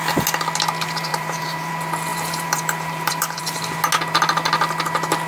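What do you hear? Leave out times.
Metal fork whisking a batter of beaten eggs and corn flour in a ceramic plate, its tines clicking and scraping against the plate in quick irregular runs. A faint steady hum runs underneath.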